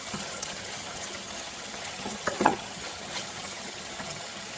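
Chicken, mushroom and spinach vegetable sauce sizzling steadily in a hot pan, with one brief louder sound about two and a half seconds in.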